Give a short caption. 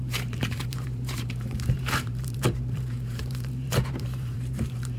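Slime being squished and stretched by hand, giving irregular crackling pops and tearing sounds, over a steady low hum.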